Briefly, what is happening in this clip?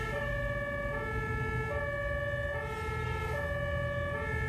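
A fire engine's two-tone German siren (Martinshorn) is sounding.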